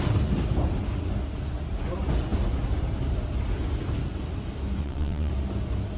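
Bombardier T1 subway car running on the line, heard from inside the car: a steady low rumble of wheels on rail and the running gear. A low steady hum joins about four and a half seconds in.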